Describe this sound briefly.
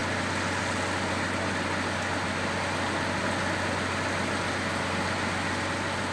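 Steady drone of a motor vehicle's engine running, with an even rushing noise over it that holds at one level throughout.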